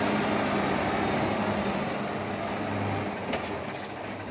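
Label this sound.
vehicle engine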